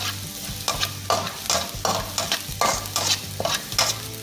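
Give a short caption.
Chopped garlic frying in a metal wok, sizzling steadily.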